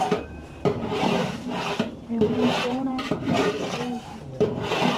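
Long metal ladle scraping and stirring ginger-garlic paste frying in a large aluminium pot, in repeated rasping strokes. The ladle knocks sharply against the pot three times.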